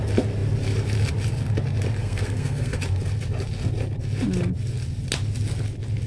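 Bubble wrap crinkling and rustling as it is wrapped around a light bulb and pushed into its cardboard box, with scattered small clicks and taps.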